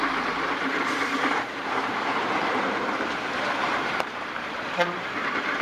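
Heavy truck and car traffic running on a wet road, a steady rumble with slushy tyre noise. A short horn toot sounds about five seconds in.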